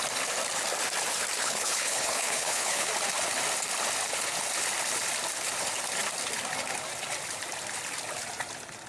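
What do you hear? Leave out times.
A packed shoal of koi carp thrashing and splashing at the water's surface as they compete for food.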